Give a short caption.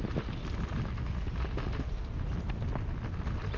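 Wind buffeting a GoPro action camera's microphone: a steady low rumble, with scattered light knocks.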